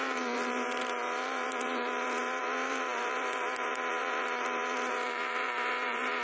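Honeybees buzzing close by, a steady hum with a few faint ticks in the first half.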